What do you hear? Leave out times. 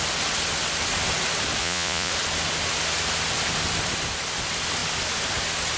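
Steady rushing noise of water and wind along a moving boat, with a low steady drone underneath.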